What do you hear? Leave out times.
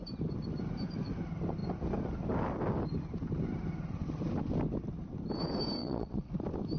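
Engine of a moving vehicle running steadily, heard from on board with a constant low hum, while people talk over it.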